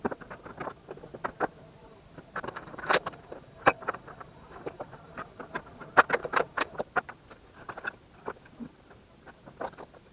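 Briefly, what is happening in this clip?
Rapid, irregular clicks, knocks and rattles of cables and equipment being handled and pulled loose.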